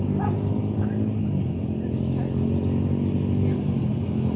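A vehicle engine idling nearby: a steady low hum that does not change.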